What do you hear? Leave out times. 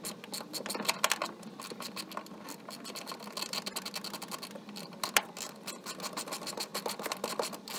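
Hand tools and plastic interior trim being pried and worked loose in the rear of a 1992 Nissan 240SX: dense, irregular clicks, knocks and metallic rattles, with a few short squeaks.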